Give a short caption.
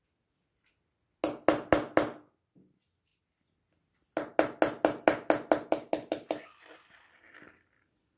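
Small hammer tapping a steel engraving chisel into a metal tray, hand chasing and engraving.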